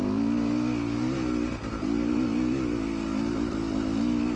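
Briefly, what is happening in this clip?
Dirt bike engine running under riding load, its pitch rising and falling as the throttle is worked.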